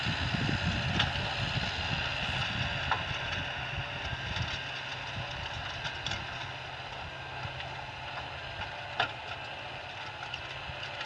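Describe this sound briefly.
A tractor towing a manure spreader that is running and spreading cattle manure, with a steady whine and occasional knocks. It grows steadily fainter as the rig drives away.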